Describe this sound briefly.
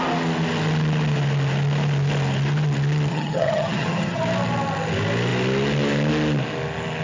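Demolition-derby mini trucks' engines revving hard, the pitch climbing and dropping several times as the trucks accelerate and back off.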